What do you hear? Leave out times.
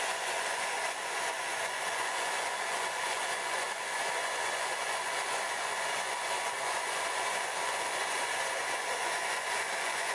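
Hair dryer running steadily on hot air, warming candle wax rubbed into a spinning rod's ferrule joint so it melts in.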